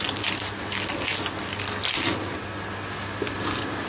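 Hands squeezing and pressing a wet eggplant, egg, breadcrumb and mozzarella mixture into a patty, in a few short soft squeezes, the loudest about a second and two seconds in, and a last one near the end.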